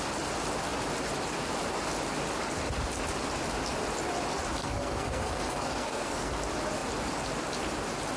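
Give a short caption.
Steady rain falling and pattering on surfaces, slowly getting a little softer.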